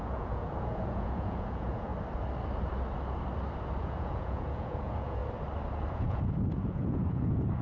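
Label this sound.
helicopter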